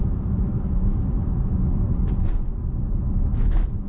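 Road and tyre rumble heard inside the cabin of a Tesla electric car cruising at about 38 mph, with two brief hisses about two and a half and three and a half seconds in.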